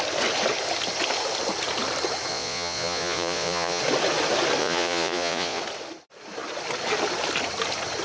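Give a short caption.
Steady rushing and splashing of water.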